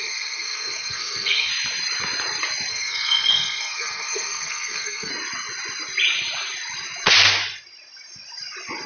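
Rainforest ambience of a steady high-pitched insect drone with a few short bird calls, then a single sharp rifle shot about seven seconds in, the shot that brings down the bird it was aimed at.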